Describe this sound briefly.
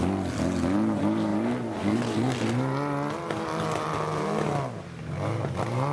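Modified off-road 4x4 competition vehicle's engine being revved hard in repeated surges, its pitch rising and falling again and again as the driver works it through a muddy water obstacle.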